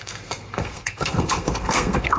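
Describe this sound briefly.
Handling noise from a handheld phone carried through a doorway: irregular clicks, taps and footsteps.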